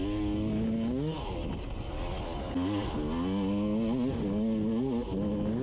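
Yamaha YZ250 two-stroke dirt bike engine under riding, revving up and dropping back over and over as the throttle is worked. The pitch climbs sharply about a second in, again around three seconds, and once more near the end.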